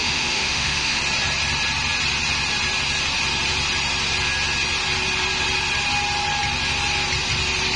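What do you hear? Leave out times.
Sawmill band saw running steadily as its blade rips lengthwise through a wooden slab on the carriage.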